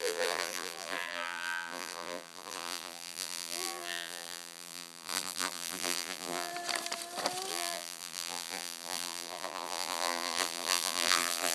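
Teddy Roosevelt Terrier puppies playing over a plastic water bottle: the bottle crinkles and crackles amid rustling dry leaves. Short high puppy whines and yips come through it, with one longer held whine in the middle and a quick run of yelps near the end.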